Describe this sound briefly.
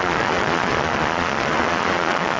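Stream water rushing steadily.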